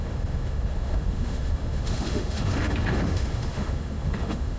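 Wind buffeting the microphone while the inflatable dinghy is lowered from the catamaran's stern davits, with a cluster of rattles and knocks about halfway through.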